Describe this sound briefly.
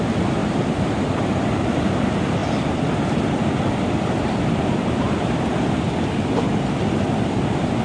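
Whitewater rapids rushing, a steady, even wash of churning river water over rocks and standing waves.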